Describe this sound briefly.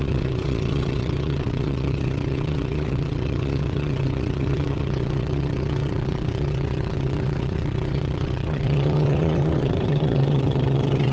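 Outrigger boat's engine running steadily underway, a constant droning note.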